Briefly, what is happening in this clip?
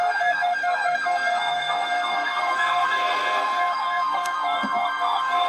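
Weather alert radios sounding their alarms at once.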